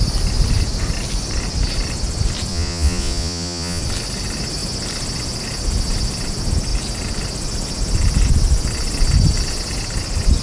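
Grooming brush strokes through a shedding Shiba Inu's thick coat: irregular muffled rubbing and low thumps close to the microphone, heaviest near the end, over a steady high-pitched insect chorus.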